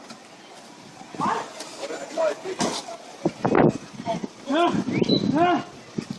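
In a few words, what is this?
man crying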